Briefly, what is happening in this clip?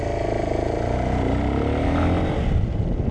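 Motorcycle engine running under way, with heavy wind noise on the microphone.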